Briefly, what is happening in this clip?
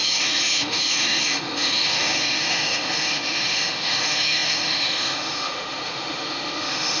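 A Powermatic wood lathe runs with a steady motor hum while a turning tool cuts a spinning black walnut bowl.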